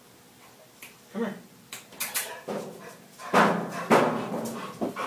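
Pit bull dog vocalizing in a series of short sounds, loudest a little past halfway through.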